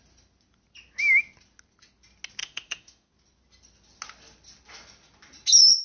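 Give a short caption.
Pet parrots calling.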